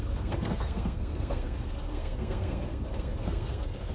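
Steady low rumble and noise of a moving vehicle, heard from on board.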